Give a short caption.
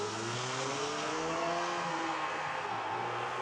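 2015–21 Ford Mustang EcoBoost's turbocharged 2.3-litre four-cylinder, fitted with an aftermarket 3-inch stainless downpipe and the stock exhaust, accelerating away.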